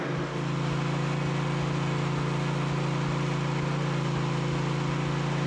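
Engine of a Husqvarna stand-on lawn mower running steadily as the mower is driven along.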